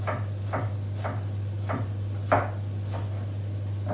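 Kitchen knife chopping a red onion on a wooden chopping board: separate knife strikes about every half second, the loudest about two and a half seconds in.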